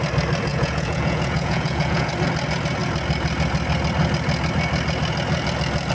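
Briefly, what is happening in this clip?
Air-cooled diesel engine of a green Torpedo tractor idling steadily, heard close to the open engine bay.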